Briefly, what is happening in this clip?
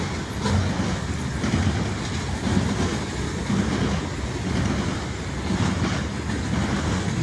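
Freight train cars (covered hoppers and a refrigerated boxcar) rolling past close by: a steady rumble of steel wheels on rail, with the wheels clacking over rail joints.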